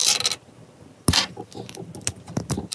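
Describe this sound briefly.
LEGO minifigure pieces being handled and snapped on and off: small hard-plastic clicks, taps and rattles at irregular intervals, with short pauses between.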